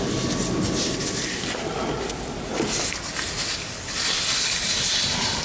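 Gloved hands handling gingerbread dough and a scalloped tin cookie cutter on a floured wooden board: faint rubbing and scraping, a light tap about three seconds in, and a louder scrape over the last two seconds.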